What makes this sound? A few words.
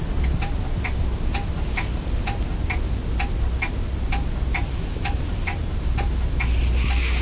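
clock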